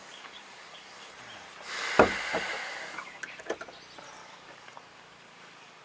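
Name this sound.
knock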